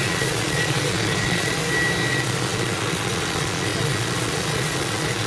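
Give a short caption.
Steady whooshing machine noise with a thin high whistle held over it, inside a mobile dog-grooming van.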